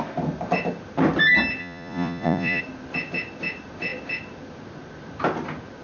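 Gorenje WaveActive washing machine's control panel beeping as its buttons are pressed in service test mode: about eight short, high beeps, the last five in quick succession, with a few soft clicks and knocks of handling.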